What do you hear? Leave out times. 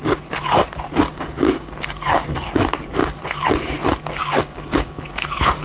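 Chunks of frozen pink crushed ice being bitten and chewed.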